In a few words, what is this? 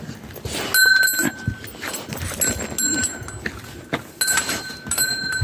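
collar bell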